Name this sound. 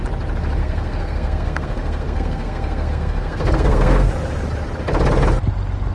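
truck engine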